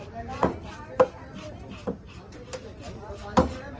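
A long, heavy fish knife chopping through a large fish into a wooden log block: about five sharp chops at uneven intervals.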